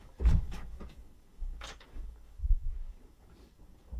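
A door being handled: a few separate knocks and thumps, the loudest about half a second in.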